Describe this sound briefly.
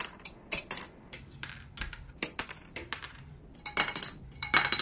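Sprue nippers snipping plastic model-kit parts off their runners: a long irregular series of sharp clicks and snaps, with small parts clattering on the mat.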